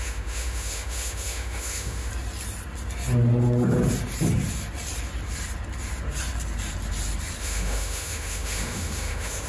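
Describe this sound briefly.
A cloth rubbing oil finish into a planed wooden cutting board: a steady scrubbing on the wood.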